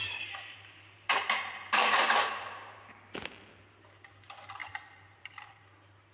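Handmade wooden toy truck being handled and pushed across a hard floor: a few sharp knocks, then a burst of wooden clattering about one and a half seconds in, a single knock, and scattered light ticks. A faint steady low hum underneath.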